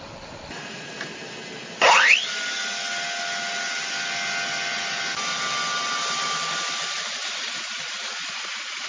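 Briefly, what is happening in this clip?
Horizontal band sawmill running and cutting through a large hardwood log: a steady hiss of the blade in the wood over a thin whine from the motors and wheels.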